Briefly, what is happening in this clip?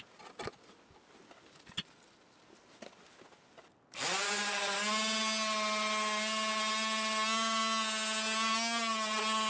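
A few faint ticks.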